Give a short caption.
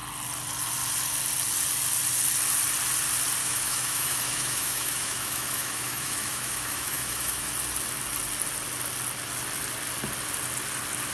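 Jalebi batter frying in hot oil in a cast-iron skillet.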